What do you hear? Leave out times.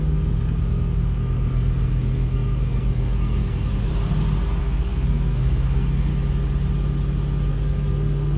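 Car engine and road rumble heard from inside the cabin while driving.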